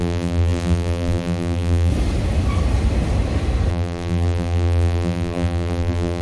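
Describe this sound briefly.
Norfolk Southern manifest freight train rolling past, a loud steady low rumble with wheels clicking over rail joints.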